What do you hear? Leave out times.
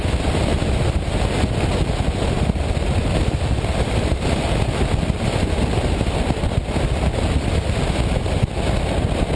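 Steady wind rush over a camera mounted on the outside of a City-EL, a small single-seat electric three-wheeler, mixed with road noise from its tyres on a wet road while it drives along at steady speed.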